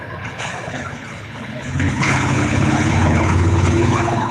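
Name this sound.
UTV engine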